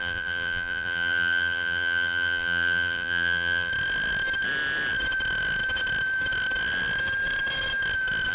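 The brushless motors of a Mobula6 HD tiny whoop FPV drone whine in flight at a high, steady pitch, heard from the drone's own onboard camera. The pitch wavers slightly a few times as the motor speed shifts.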